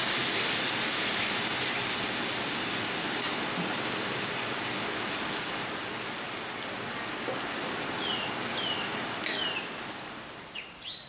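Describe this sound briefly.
Chicken steak sizzling as it goes into hot oil in an aluminium frying pan.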